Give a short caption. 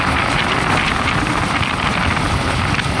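Motorcycle riding at a steady speed: wind rushing over the microphone mixed with engine and tyre noise, constant throughout.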